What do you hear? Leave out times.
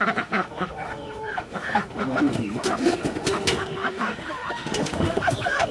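A flock of chickens and ducks calling and clucking over scattered grain, with many short clicks of feed falling and pecking.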